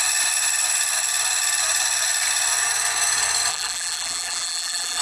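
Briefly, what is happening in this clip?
A slitting saw on a milling machine running and slowly cutting lengthwise through a brass-coloured rod, slitting the stock for a split big-end bushing.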